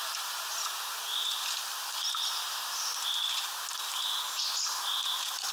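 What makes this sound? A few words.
bird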